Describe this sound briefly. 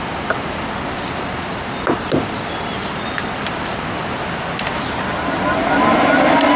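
Clicks from the control dial on a Traeger Pro 575 pellet grill's controller as it is turned and pressed.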